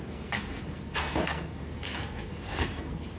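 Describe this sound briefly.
Plaster being stirred by hand in a bucket: the mixing tool scrapes and knocks against the bucket's sides and bottom in irregular strokes.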